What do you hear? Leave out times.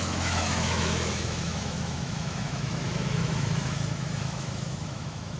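Road traffic running steadily.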